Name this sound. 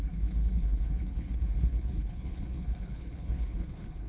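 wind noise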